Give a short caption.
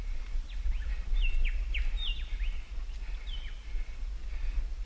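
Mountain bike rolling down a dirt singletrack, with a steady low rumble from the tyres and wind on the bike-mounted microphone.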